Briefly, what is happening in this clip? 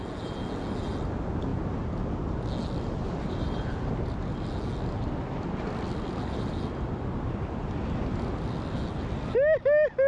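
Ocean surf washing and breaking around the wading angler, with wind buffeting the microphone: a steady rush of noise.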